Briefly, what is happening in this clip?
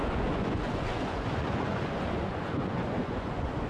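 Whitewater rapids rushing steadily around a kayak running through them.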